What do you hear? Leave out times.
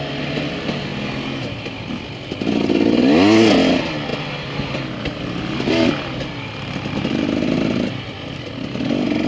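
Dirt bike engines revving up and down while being ridden on a dirt trail, the pitch climbing and falling with each throttle surge and dropping off briefly between pulls.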